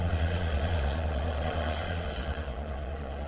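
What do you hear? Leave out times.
Freight cars rolling past with a steady heavy rumble; after a sudden cut, a Union Pacific locomotive-led freight train running along a curve, its rumble slowly fading.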